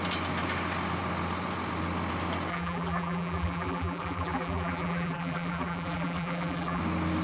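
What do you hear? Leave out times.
Diesel engine of a John Deere 333D compact track loader running steadily under load as it works with a big bale.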